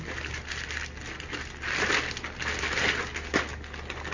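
Clear plastic fish-shipping bags and their plastic box liner crinkling and rustling as hands grip and pull them, loudest about two and three seconds in, with a sharp click about three and a half seconds in.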